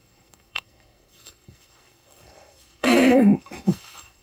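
A woman clears her throat with one short, loud cough about three seconds in, after near silence. A faint click comes about a second in.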